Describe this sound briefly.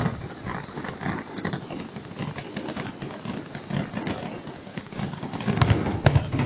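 Aerial fireworks exploding.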